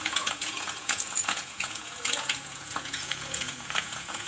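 Boiled eggs frying in mustard oil in a small aluminium pot: the hot oil crackles and spits in scattered sharp pops over a faint sizzle.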